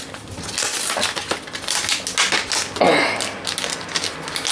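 Pokémon card pack being opened by hand: its cardboard backing and thin plastic wrapper crinkle and snap in a quick, irregular run of sharp clicks.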